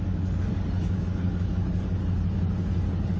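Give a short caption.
Steady engine and road noise of a vehicle driving at moderate speed, heard from inside the cab, with a constant low hum.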